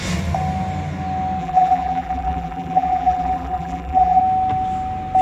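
Dashboard warning chime of a 2018 Chevrolet Tahoe, a single fading tone repeating about every 1.2 seconds, five times, over the low hum of the engine idling just after start-up.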